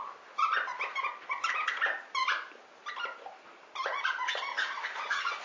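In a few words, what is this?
squeaky toy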